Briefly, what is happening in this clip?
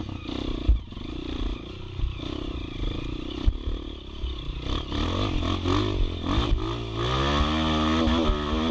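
Dirt bike engine revving up and down as the bike climbs a muddy, rocky trail, with knocks and clatter from the bike over the rocks.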